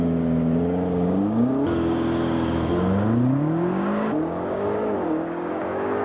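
BMW M5 Competition's 4.4-litre twin-turbo V8 at full throttle, accelerating hard from a launch-control start. Its note rises through the revs and drops back at each quick upshift of the 8-speed automatic, several times over.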